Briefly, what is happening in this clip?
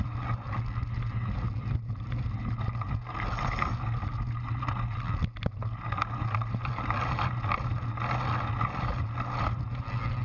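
Riding noise from an action camera mounted on a cyclocross bike racing over dirt and sand. Wind on the microphone and tyre and frame noise make a steady low noise, broken by frequent small knocks from bumps.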